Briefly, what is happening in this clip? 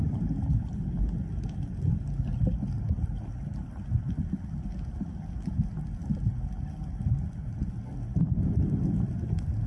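Water moving around a camera held underwater: a low, muffled rumbling slosh that swells and fades.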